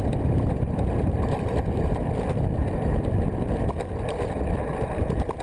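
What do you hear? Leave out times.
Wind rushing over a bike-mounted camera's microphone, mixed with tyre and road rumble, as a road bike rides at speed: a loud, steady, low-heavy rushing noise that buffets unevenly.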